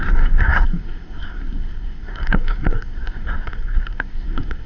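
Rustling and handling noise with a low wind rumble, two sharp knocks a little after two and a half seconds in and again just under three seconds in, then a few lighter clicks, while a lake trout is being measured with a tape measure on the ice.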